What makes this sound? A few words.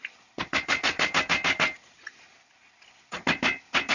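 tapping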